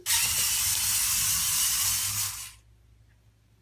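VEX robot's electric drive motors and gears whirring as it drives forward for about two and a half seconds, then cutting off suddenly as the program halts it.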